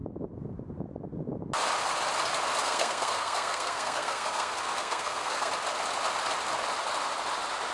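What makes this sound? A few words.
rain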